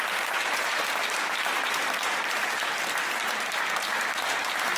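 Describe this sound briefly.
Audience applauding.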